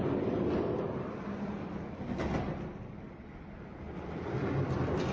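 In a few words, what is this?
toy trucks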